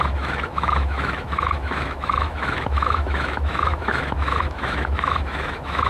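Bow drill spinning a wooden spindle in a hearth board with steady, light strokes: the spindle squeaks against the board in a short squeal at each stroke, about three every two seconds. This is the warming-up stage, with little downward pressure, before the friction is pushed to make an ember.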